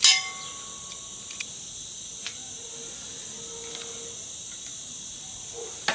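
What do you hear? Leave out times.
Metal tools and parts clinking and clattering.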